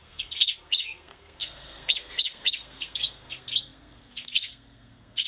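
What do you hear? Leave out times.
Ciblek (bar-winged prinia) singing hard.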